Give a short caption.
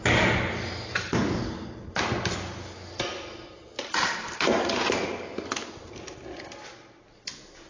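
Irregular knocks and thuds echoing through the hard, empty cell block.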